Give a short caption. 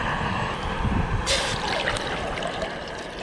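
Water trickling and gurgling over a steady rushing background.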